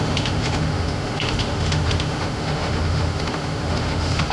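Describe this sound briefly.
Computer keyboard typing: scattered keystrokes.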